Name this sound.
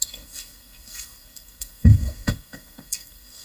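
knife chopping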